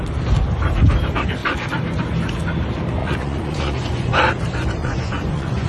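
A dog panting in quick, soft breaths, with a low bump about a second in and a short louder sound at about four and a half seconds.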